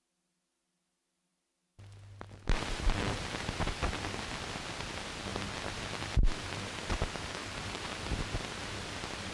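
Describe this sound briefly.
Old film soundtrack noise.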